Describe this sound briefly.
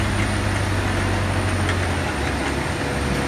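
Self-propelled squash harvester running as it moves slowly through the field.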